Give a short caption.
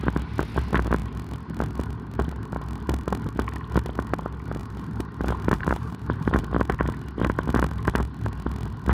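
Wind rumbling and buffeting on the microphone of a camera riding along on a road bicycle, with many irregular knocks and rattles.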